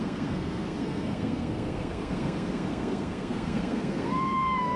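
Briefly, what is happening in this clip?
Whitewater rapid rushing and splashing around an inflatable raft as it runs through.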